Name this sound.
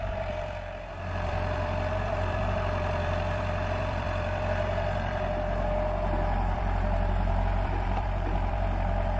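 excavator engine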